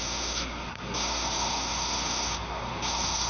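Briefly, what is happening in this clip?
Airbrush spraying paint in four short hissing bursts with brief pauses between, as light coats are laid onto a fishing lure.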